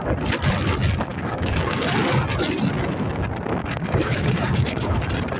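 Wind buffeting the microphone: a loud, uneven rumble and rush that swells and dips with the gusts.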